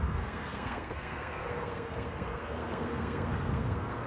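Steady motor-vehicle traffic noise: a low rumble with a faint hum that holds for a second or two midway.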